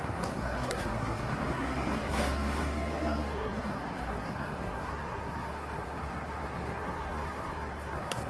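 Steady background noise of an outdoor lot, mostly a low rumble with a light hiss, swelling briefly about two seconds in. A few faint clicks and knocks sound once near the start, mid-way and near the end.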